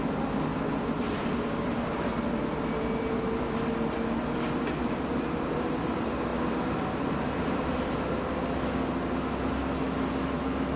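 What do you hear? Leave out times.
Cabin sound of a 2000 Orion V city bus on the move: its Detroit Diesel Series 50G natural-gas engine and Allison B400R automatic transmission running with a steady rumble, with whining tones that slowly rise in pitch as it gathers speed. A few short clicks from the body come and go.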